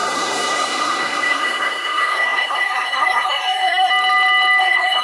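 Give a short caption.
A car drives up close by.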